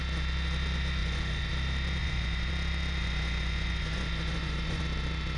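ESKY Belt CP V2 RC helicopter's electric motor and rotor running steadily in flight, heard from a keychain camera mounted on the helicopter: a steady high whine over a low drone.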